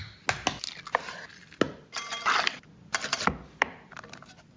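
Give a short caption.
Food-preparation sounds: a run of short knocks, taps and clinks of utensils, bowls and food being handled.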